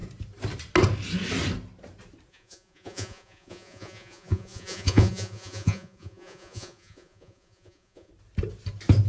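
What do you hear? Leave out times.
A cast-metal Mitsubishi engine water pump (ME995357) being handled and turned over on a paper-covered table: irregular knocks and clunks as it is set down and shifted, with rubbing and rustling in between.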